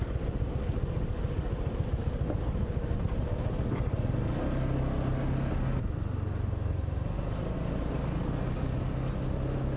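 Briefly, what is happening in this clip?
Motorbike engine running at low speed, its note easing off and picking up again a few times, with wind noise on the microphone.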